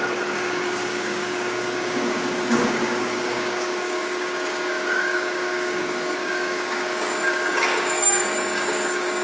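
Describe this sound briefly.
Chain-making production line machinery running with a steady hum and a thin high whine, with a few scattered metallic knocks.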